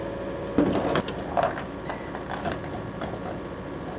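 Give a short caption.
Excavator's diesel engine running steadily as it lifts a framed wall upright.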